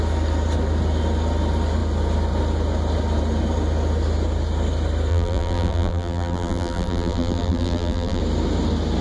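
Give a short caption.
Inboard engine of a 1959 26-ft steel trawler running steadily under way, heard from inside the wheelhouse: a constant deep drone with a faint steady hum above it and a few faint knocks.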